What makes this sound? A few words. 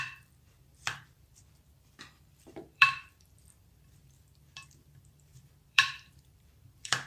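spoon and bowl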